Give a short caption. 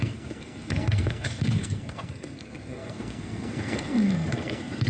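A football kicked at a small goal on an outdoor court.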